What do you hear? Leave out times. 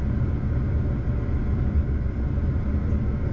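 Regional diesel train running at about 80 km/h, heard from the driver's cab: a steady low rumble of the engine and the wheels on the rails.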